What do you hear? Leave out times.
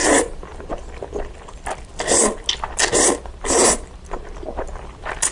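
Chewy jjolmyeon noodles slurped into the mouth in a series of short, loud slurps, with quieter chewing and small mouth clicks between them.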